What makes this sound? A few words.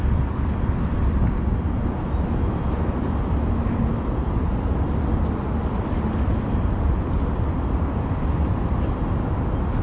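ambient rumble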